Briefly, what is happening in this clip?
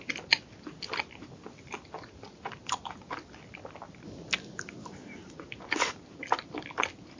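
Close-miked chewing of chocolate ice cream cake with crisp wafer layers, with many sharp crunches scattered throughout.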